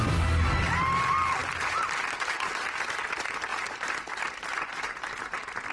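Studio audience applauding, with a short whistle about a second in; the applause dies away gradually.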